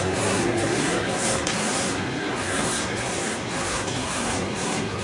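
Paintbrush scrubbing oil paint onto canvas: a faint, soft swishing repeated about three strokes a second.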